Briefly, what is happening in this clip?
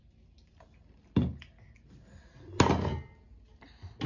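Three hollow knocks and thuds as a toddler handles and sets down a plastic drink bottle and a plate on a wooden deck.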